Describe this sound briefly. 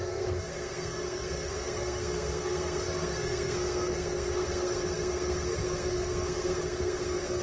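KitchenAid Artisan stand mixer running, its beater working a pie crust dough of flour, butter and cold water.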